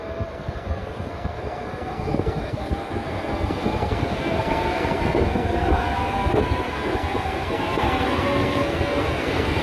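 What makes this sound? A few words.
electric train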